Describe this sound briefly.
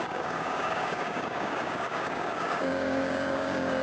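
Engine of a side-by-side off-road vehicle running steadily as it drives a sandy dirt trail, with tire and road noise. The engine note changes abruptly several times.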